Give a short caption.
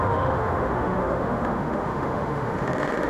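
Motorcycle engine running steadily while riding at low speed through street traffic, with road noise.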